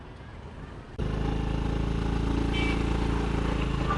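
Motorbike and street traffic noise heard while riding: a steady engine hum and rumble that jumps abruptly to a much louder level about a second in, then holds steady.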